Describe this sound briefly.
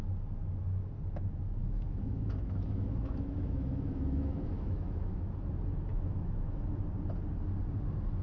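Steady low rumble of a car's engine and tyres heard from inside the cabin while driving.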